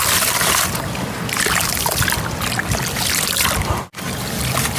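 A hand crumbles a dry, dusty chunk of sand-cement into a basin of water. There is a crackling, fizzing splash as the dry material soaks and breaks apart, with many small ticks of bursting bubbles. The sound cuts out for an instant about four seconds in.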